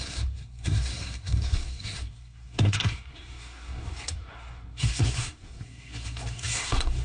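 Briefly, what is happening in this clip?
Small wire brush scrubbing the threads inside a brass drain fitting: irregular scratchy, rasping strokes, heaviest in a few spurts.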